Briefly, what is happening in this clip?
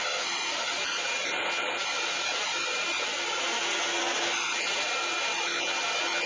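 BaByliss Big Hair rotating hot air brush running, blowing a steady hiss of hot air as it dries a section of hair.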